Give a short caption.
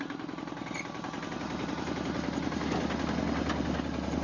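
Diesel engine of a Dresser 850 motor grader running steadily under load as it pushes clay.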